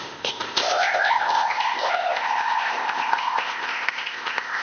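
Audience clapping after a spoken-word poem, rising sharply about a second in, with a few rising whoops from the crowd over the clapping for a couple of seconds.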